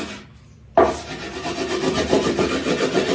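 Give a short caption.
Paperweight rubbed hard back and forth over brown kite paper on a wooden table, burnishing a shiny star pattern ('kaudi') into the paper.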